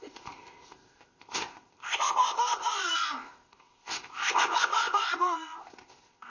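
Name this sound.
baby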